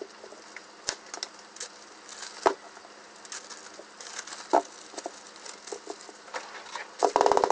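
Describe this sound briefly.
Soft scattered scraping and clicks of a vegetable peeler on a nagaimo (Chinese yam) and of a plastic zip-top bag being handled.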